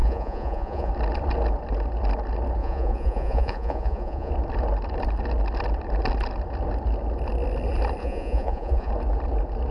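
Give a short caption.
Steady low rumble of a mountain bike being ridden over a gravel track, picked up by a bike-mounted action camera in its case, with wind on the microphone and scattered clicks and rattles from the bike.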